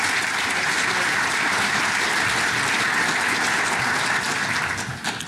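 Audience applauding, a steady patter of many hands clapping that dies away over the last second.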